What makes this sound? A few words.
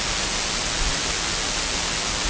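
hiss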